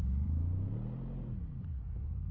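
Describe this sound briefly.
Several 4x4 engines running at high revs under heavy load, straining against each other in a tug of war, the pitch rising and falling.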